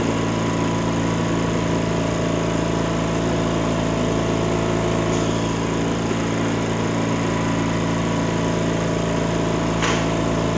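The internal air compressor of an OXG-40 ozone generator running steadily, a steady mechanical hum that is normal for the unit. A single sharp click about nine and a half seconds in.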